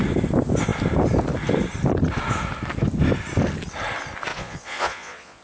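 Footsteps of a hiker climbing steep wooden railroad-tie steps on a dirt trail, about two steps a second, fading out near the end.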